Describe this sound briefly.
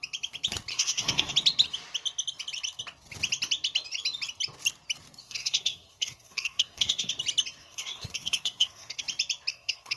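European goldfinches giving their wild twittering 'batbata' calls, a continuous run of rapid, high chirping phrases: the chatter goldfinches use in the wild to call to one another.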